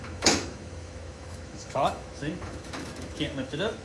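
A single sharp metallic click about half a second in as the retrofitted VW Jetta hood latch on the Chevelle hood is worked by hand.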